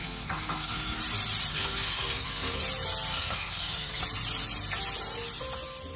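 Sliced onions sizzling in hot oil, a steady hiss, with a metal slotted spatula clicking and scraping against the pot as they are stirred. The hiss dies down near the end.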